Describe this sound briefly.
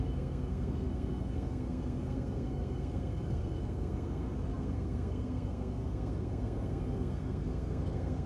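A Caterpillar C15 diesel in a Peterbilt 389 running steadily at highway cruising speed, heard from inside the cab as a low drone.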